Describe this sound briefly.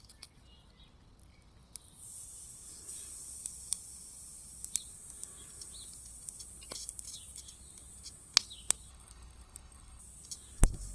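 Carbon rod arcing against lead in a battery-post mold, powered by the 12 V battery.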